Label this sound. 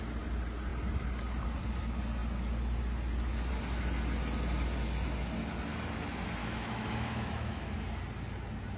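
truck engine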